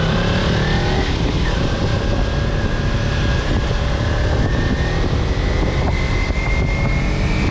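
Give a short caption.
A road vehicle's engine running under way.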